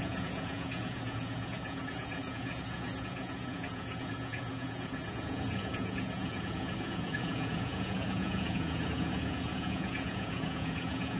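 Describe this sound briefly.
End mill on a small milling machine squealing as it cuts an aluminum crankcase half.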